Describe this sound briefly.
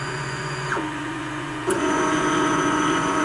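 Anycubic i3 Mega 3D printer running its first print: the stepper motors' steady whine over the fans, a bit loud.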